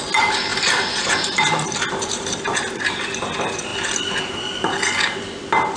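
Metal spoon stirring a dry flour and cornflour batter mix in a glass bowl, with irregular scraping and small clinks against the glass.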